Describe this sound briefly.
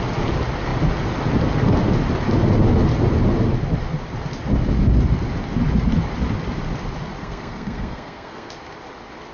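Thunderstorm: steady heavy rain throughout.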